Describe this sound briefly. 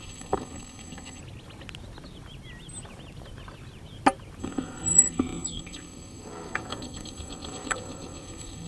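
Steady wind noise on the microphone, with scattered bird chirps and occasional light clicks of a hand nut driver turning the screws on a small wind turbine's generator end cap.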